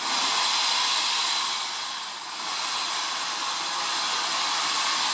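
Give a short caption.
BR Standard Class 4 tank locomotive 80072 standing with steam hissing steadily from low at its front end near the cylinders.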